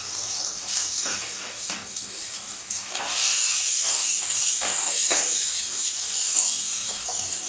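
Green chillies and garlic cloves sizzling in hot oil in a pan, the sizzle growing louder about three seconds in as the mix is stirred, with scrapes and knocks of a wooden spatula against the pan.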